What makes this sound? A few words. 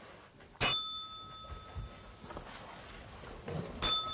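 typewriter bell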